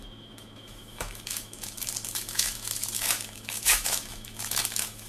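Plastic trading-card pack wrapper crinkling and crackling in the hands as the pack is opened, a busy run of crackles that starts about a second in and is strongest around four seconds in.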